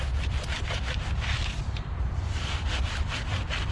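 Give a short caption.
Rim brush scrubbing a soapy car wheel between its spokes.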